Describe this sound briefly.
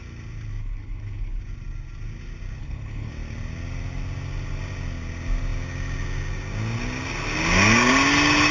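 Ford Flex's 3.5-litre twin-turbo EcoBoost V6 accelerating through the gears, heard from under the car beside a 3-inch boost-activated exhaust cutout.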